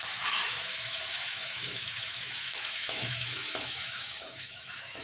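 Curry leaves and ajwain leaves sizzling steadily in hot oil in a kadhai as a tempering of fenugreek seeds, cumin and asafoetida. In the second half a metal spoon stirs and scrapes them in the pan.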